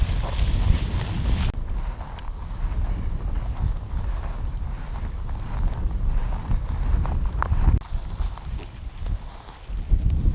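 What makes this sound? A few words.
wind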